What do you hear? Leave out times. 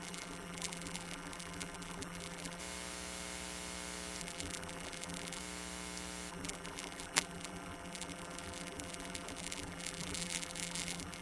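Steady electrical mains hum with hiss, unchanging throughout, with no clear game sound above it.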